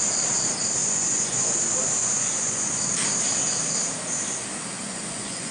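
Insects trilling: a steady high-pitched trill that breaks off briefly a few times and stops a little past the middle, with a fainter, faster pulsing chirp under it. A single sharp click about two and a half seconds in.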